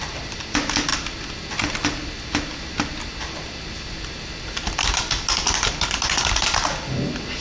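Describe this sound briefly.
Typing on a computer keyboard: quick runs of key clicks in several bursts with short pauses between.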